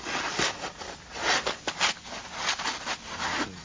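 Cellular glass (Foamglas) pipe insulation section scraping and rubbing against the pipe as it is wrapped into place by hand, in a string of irregular short scrapes with a few light knocks.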